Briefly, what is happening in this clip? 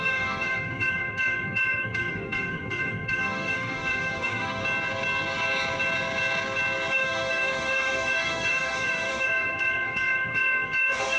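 Freight locomotive horn sounding several blasts on its approach to the crossing.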